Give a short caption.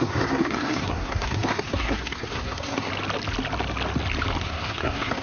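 Water running from a garden hose and splashing over a face and hands as soap lather is rinsed off: a steady pour with irregular splatters throughout.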